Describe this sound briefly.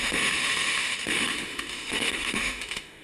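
Fireworks fired in rapid succession from one spot.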